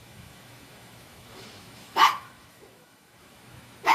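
A dog barks once, a single short, sharp bark about two seconds in.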